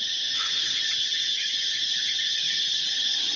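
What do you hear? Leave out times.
Cicadas calling in chorus: a loud, steady, high-pitched drone that does not let up.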